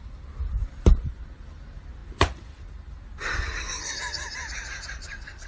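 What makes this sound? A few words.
smack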